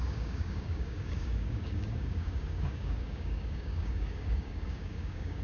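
Low, steady rumble of a car driving slowly, heard from inside the cabin.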